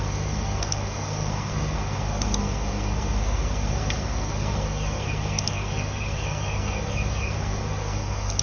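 Steady low hum with a few sharp clicks scattered through it, and a quick run of about ten high ticks in the middle.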